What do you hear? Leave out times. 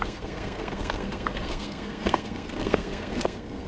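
Trek Fuel EX 5 full-suspension mountain bike rolling over a dirt trail: steady tyre rumble with scattered clicks and rattles, and a faint steady hum.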